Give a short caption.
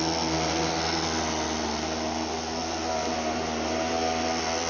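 Small 25cc weed-wacker (string trimmer) engine driving a homemade boat, running steadily at speed.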